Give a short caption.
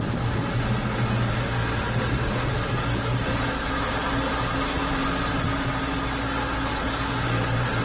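John Deere 6310 tractor's diesel engine running steadily under load, pulling a 6 m Scan roller, heard from inside the cab as a constant low drone.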